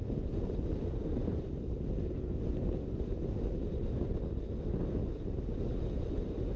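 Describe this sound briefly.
Loud, steady wind rush buffeting a helmet-mounted camera microphone while riding a Yamaha NMAX scooter at road speed, drowning out the engine.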